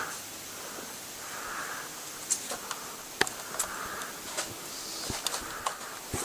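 Slow, steady breathing close to the microphone, a soft breath about every two seconds, with scattered small clicks and knocks from handling and shifting position, more of them near the end.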